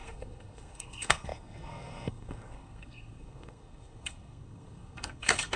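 Sharp metallic clicks and clinks of a hand tool worked against a motorcycle's front wheel and brake-disc hardware: one click about one and a half seconds in, a short scrape about two seconds in, and a loud cluster of clinks near the end.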